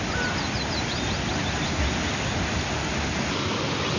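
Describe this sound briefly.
A waterfall's whitewater pouring over rocks into a turbulent pool, a steady rushing of water.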